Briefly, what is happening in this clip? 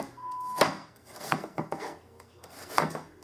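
Chef's knife slicing through an onion and knocking on a plastic cutting board, about six cuts at an uneven pace.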